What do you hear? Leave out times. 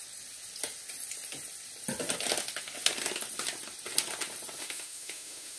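Battered vegetable and shrimp fritters (okoy) shallow-frying in hot oil in a frying pan, sizzling steadily with irregular crackles and spatters.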